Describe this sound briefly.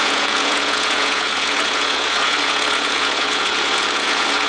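Boeing-Stearman Model 75 biplane's radial engine and propeller running steadily in flight, under a heavy rush of wind over the wing-mounted camera.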